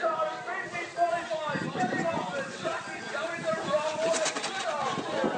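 Voices talking indistinctly, with a rougher rushing noise joining in from about one and a half seconds in.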